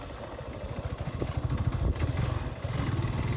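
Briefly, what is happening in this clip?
Motorcycle engine running at low speed on a rough dirt road, with a few sharp knocks from the bumpy surface.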